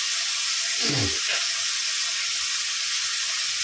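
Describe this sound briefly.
Chopped onions, tomatoes and green chillies sizzling steadily in hot oil in a kadai, with ginger-garlic paste just added.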